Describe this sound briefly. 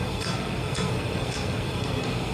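A metal scraper blade worked under the edge of a 3D printer's heated bed sheet, making about a dozen sharp, irregular clicks as it pries the print surface loose from its double-sided tape. A steady hum from the powered Ender-3 printer runs underneath.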